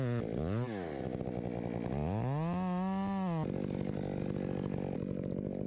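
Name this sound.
chainsaw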